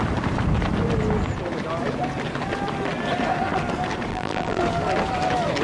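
Running footsteps of many marathon runners on an asphalt bridge roadway, a quick patter of footfalls throughout. A low rumble drops away about one and a half seconds in, after which voices call out over the footsteps.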